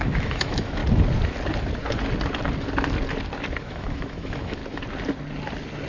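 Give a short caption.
Mountain bike riding along a dirt trail: a steady low rumble of tyres and wind on the microphone, with scattered clicks and rattles from the bike over rough ground.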